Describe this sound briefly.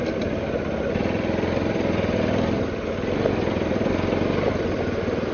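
Motorcycle engine running steadily while riding along a rough dirt road.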